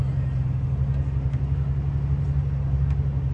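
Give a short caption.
A logging vehicle's engine running steadily under load, heard from inside the cab while driving up a gravel road, with a few faint clicks or rattles.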